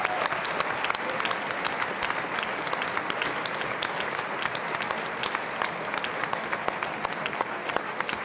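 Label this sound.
applause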